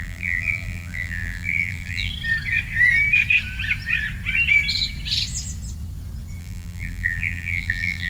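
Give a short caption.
Songbirds singing.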